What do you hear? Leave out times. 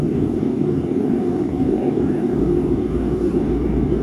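Nagoya Municipal Subway 5050-series train running through the single-track shield tunnel, heard from inside the car: a loud, steady rumble of the train in the tight tunnel.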